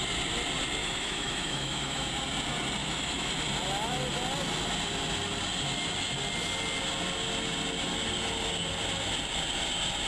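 Steam locomotive at the platform giving off a loud, steady hiss of steam.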